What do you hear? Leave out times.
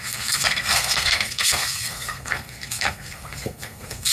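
Pages of a Bible being leafed through, in irregular bursts of papery rustling with short pauses between them.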